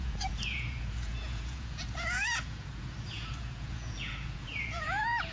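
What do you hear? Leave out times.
High animal calls.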